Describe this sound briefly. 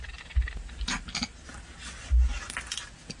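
Small clicks and scrapes of a T7 Torx screwdriver turning out the handle screws of an automatic out-the-front knife, the knife being handled and the screws set down on paper.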